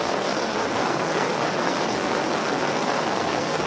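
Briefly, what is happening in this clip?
Steady rush of wind and engine noise from a Yamaha XT1200Z Super Ténéré motorcycle at road speed, heard from on board.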